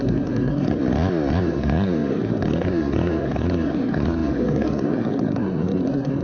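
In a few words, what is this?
chainsaw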